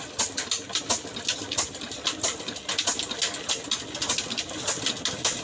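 Old black 22 hp, 300 rpm slow-speed diesel engine running a tube-well pump, with an even, steady knocking beat of about three strokes a second.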